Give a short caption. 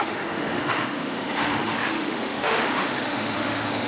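Plastic meat trays and film-wrapped packs clicking and crinkling as they are handled and lifted.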